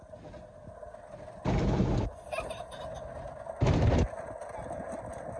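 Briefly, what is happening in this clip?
Automatic car wash heard from inside the car.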